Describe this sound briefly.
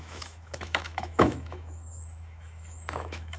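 Handling noise of a chainsaw being lifted and set down.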